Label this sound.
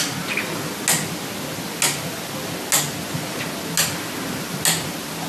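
relay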